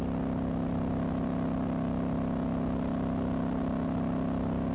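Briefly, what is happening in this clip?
Triumph Scrambler motorcycle engine running at a steady highway cruise, its note holding one even pitch with no revving or gear changes.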